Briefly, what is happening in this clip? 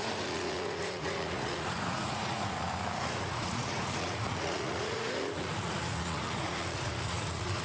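Several V8 demolition derby cars revving hard at once, engine notes rising and falling over and over in a steady din, with body panels crunching as the cars ram each other.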